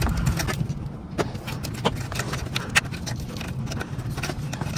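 Scattered light clicks and taps of a plastic wiring-harness clip and its loom being handled and pushed back into place on an alternator, a few sharper clicks among faint rustling.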